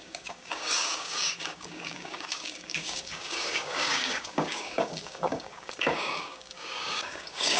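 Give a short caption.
Close-up eating sounds: chewing and smacking mouthfuls of pork stir-fried rice, with many small clicks.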